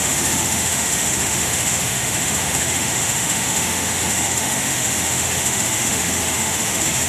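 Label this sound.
bandsaw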